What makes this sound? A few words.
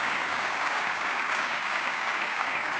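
applause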